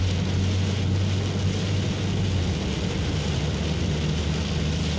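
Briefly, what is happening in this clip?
Heavy storm rain pelting a moving car, heard from inside the cabin over the steady drone of the engine and tyres on the wet road.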